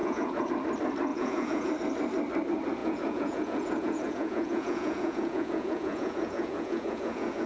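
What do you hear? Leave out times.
G-gauge model train running along garden-railway track: a steady rumble of the locomotive's drive and the wheels rolling on the rails, continuous as the cars pass.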